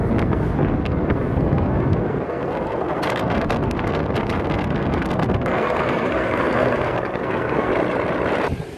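Riding in an open-sided passenger jeepney: the engine runs and wind buffets the microphone, in a few short clips that change abruptly about five and a half seconds in and drop to a quieter stretch about eight and a half seconds in.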